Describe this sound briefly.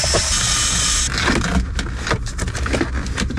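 Irregular clicks and knocks of a car's center console trim and fasteners being worked loose, over a steady low rumble.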